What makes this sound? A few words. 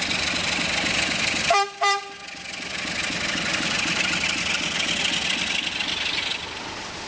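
freight train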